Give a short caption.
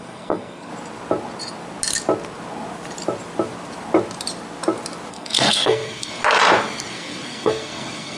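Vintage Victor J27 oxy-acetylene torch being lit.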